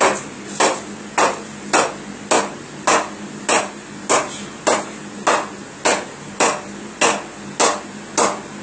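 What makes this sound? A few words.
cricket bat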